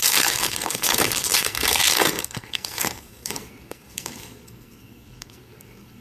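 Foil wrapper of a Topps baseball card pack being torn open and crinkled by hand for about two and a half seconds, followed by a few faint taps.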